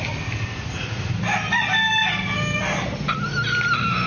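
Gamecock roosters crowing: one crow about one and a half seconds in, then a longer crow that holds its pitch and drops at the end, over a steady low hum.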